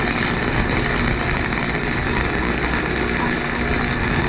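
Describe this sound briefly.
Chicago Electric flux-core wire-feed welder arc crackling as beads are run on steel. There are two runs.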